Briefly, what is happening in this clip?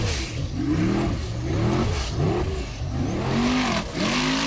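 Formula Offroad buggy's engine revving hard.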